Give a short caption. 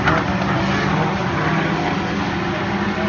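A pack of dirt-track stock cars running around the oval, their engines revving and changing pitch as the cars pass.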